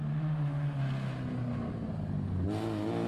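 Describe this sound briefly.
Rally car engines at full throttle on a gravel stage, the pitch climbing and falling again and again as the cars come through.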